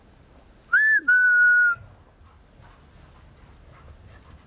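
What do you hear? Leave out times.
A person whistling to call the dogs.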